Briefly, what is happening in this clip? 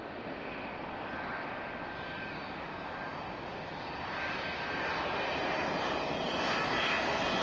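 Boeing 777 jet engines.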